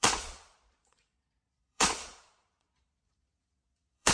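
Three 9mm pistol shots about two seconds apart, fired from a Polymer80 (P80) Glock 19-style handgun; each is a sharp report that dies away within half a second.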